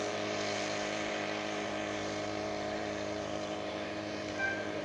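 Petrol brush cutter engine driving a boat-propeller attachment on a small boat, running steadily at constant speed.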